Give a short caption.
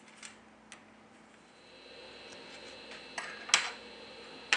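Small sharp clicks and taps of fingers pressing a smartphone's charging-port board into its plastic frame.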